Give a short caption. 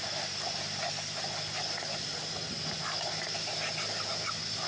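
A wooden spoon stirring and scraping thick apple jam in a nonstick pan.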